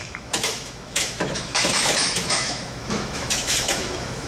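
Workshop handling clatter: a series of short knocks and scrapes as pry bars and motor parts are set down and moved about on a workbench, with a longer scraping stretch about two seconds in.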